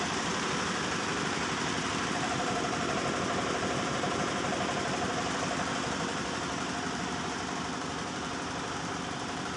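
Yanmar TF105R single-cylinder diesel engine running steadily under test, driving a belt-driven twin-cylinder air compressor pump.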